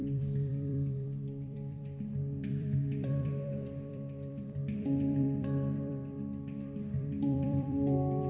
Býčí skála (a cave), Czech Republic - Handpan improvisation
The cave is rarely available for visitors as rare species of animals are living there.
Binaural recording using Soundman OKM II Classic microphones, OKM preamp and Sony DAT recorder.
1 November, 18:30